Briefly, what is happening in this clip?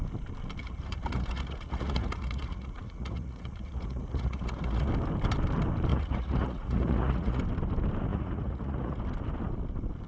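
Mountain bike descending a rough dirt trail: wind buffeting a bike-mounted camera's microphone, with a constant rattle and knocking of the bike and camera bouncing over bumps and rocks.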